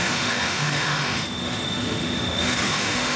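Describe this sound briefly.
Polishing machine running with a steady high whine, and a rough grinding hiss as a rack of thin metal eyeglass-frame parts is pressed against the spinning wheel.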